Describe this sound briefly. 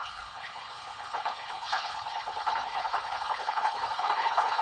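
A DCC sound decoder in a model Class 47 diesel locomotive plays the engine's cold start through the model's small speaker.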